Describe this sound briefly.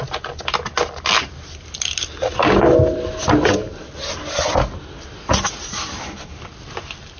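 Socket tool clicking and scraping on the bolts of a scooter's CVT cover as it is fitted and turned by hand, in scattered clicks throughout.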